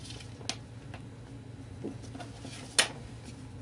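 Small clicks and taps of craft materials being handled on a work table, with one sharp click about three seconds in, over a faint steady low hum.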